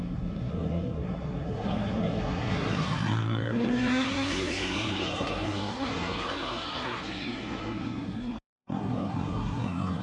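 Road vehicle engines accelerating hard past the roadside, the engine note climbing in pitch, dropping at a gear change, then climbing again. A brief gap of silence near the end, after which another engine carries on.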